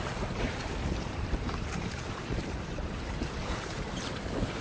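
Wind buffeting the microphone over the steady rush of sea water along the hull of a sandeq, a Mandar outrigger sailing canoe, under sail.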